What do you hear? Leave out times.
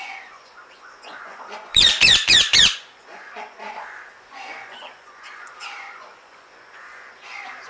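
Indian ringneck parakeet (rose-ringed parakeet) giving loud, harsh screeching calls.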